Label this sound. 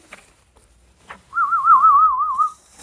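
whistle and packaging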